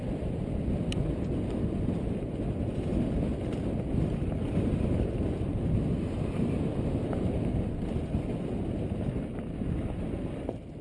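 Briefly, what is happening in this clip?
Wind rushing over the microphone, mixed with the tyre roar and rattle of a downhill mountain bike running fast over rough trail.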